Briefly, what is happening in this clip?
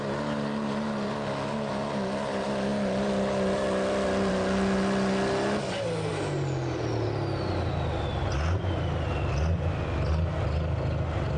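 Dodge Ram's turbocharged Cummins inline-six diesel pulling a weight sled at full throttle.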